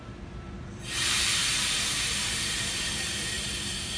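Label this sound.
train air brakes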